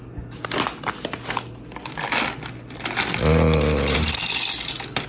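A foil coffee bag crinkling as it is handled, with a sharp click about half a second in. Then an OXO conical burr coffee grinder starts grinding beans, a hiss that grows stronger toward the end.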